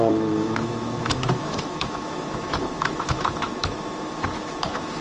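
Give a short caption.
Typing on a computer keyboard: a run of separate, irregularly spaced key clicks as a password is keyed in.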